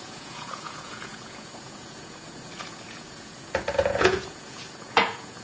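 Rice in a steel pan of liquid simmering faintly, with a wooden spatula clattering against the pan a little under four seconds in and knocking sharply once about a second later.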